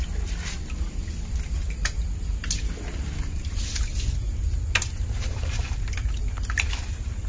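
Water splashing and dripping in a plastic bucket, with a handful of sharp, separate drip-like clicks over a steady low rumble.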